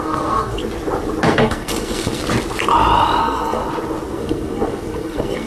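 A drinking glass and a porcelain tea set knocking and clinking on a tabletop: a sharp knock about one and a half seconds in, then more clinks around three seconds. Under them is the steady low rush of a pot of water boiling hard.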